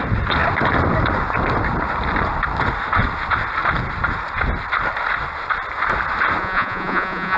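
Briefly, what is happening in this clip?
A trail runner's footfalls on a sandy dirt path, with rustling and rubbing of his pack and hydration tube against the body-worn camera, over wind noise on the microphone.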